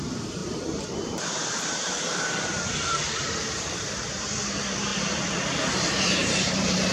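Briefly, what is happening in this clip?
Mirage 2000-5 fighter jet's single SNECMA M53 afterburning turbofan running loud during a display flight.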